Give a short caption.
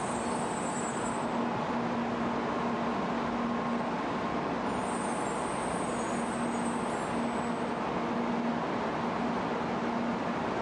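N700-series Shinkansen trains moving along a station platform: a steady, loud rolling and running noise, with a steady low hum through most of it.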